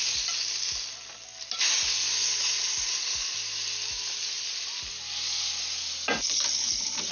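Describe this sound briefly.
A porterhouse steak searing in a hot cast-iron pan as it is flipped with tongs: a steady, loud sizzle.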